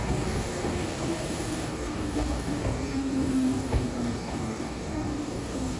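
Meitetsu 1200-series electric train running along the platform as it pulls into the station: a steady rumble of wheels on rails with a faint motor whine, fading gradually as the train slows.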